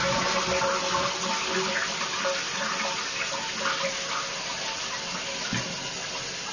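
Toilet cistern refilling after a flush through a new Fluidmaster 400 fill valve: a steady rush of water, with the tank filling fast.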